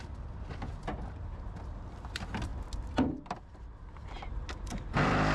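Jump-box clamps and cables clicking and rattling as they are fitted to a car battery, with one louder knock about three seconds in. Near the end a loud, steady, pitched whirring hum starts abruptly.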